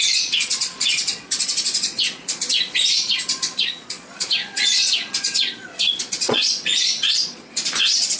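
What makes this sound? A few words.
sparrow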